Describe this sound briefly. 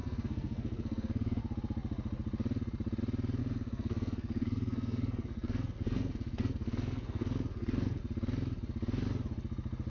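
Honda 350 ES ATV's single-cylinder engine running under way, its pitch rising and falling a little.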